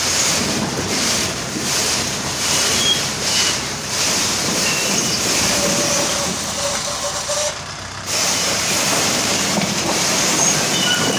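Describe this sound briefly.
Mahindra 555 DI tractor's diesel engine running steadily, with a low even hum.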